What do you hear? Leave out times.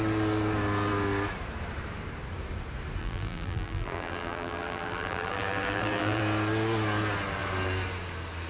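Vintage racing snowmobiles' two-stroke engines running at high revs.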